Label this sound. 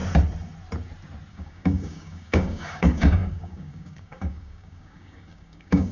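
kitchen utensils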